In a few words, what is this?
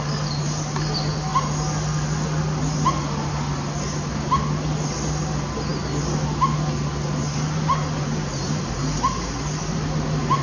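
bird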